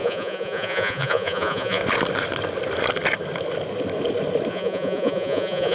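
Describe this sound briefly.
Underwater sound through a camera housing: a scuba diver's exhaled bubbles gurgling in surges, over a steady underlying noise, with scattered sharp clicks later on.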